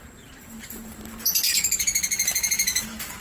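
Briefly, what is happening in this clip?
Caged budgerigars calling.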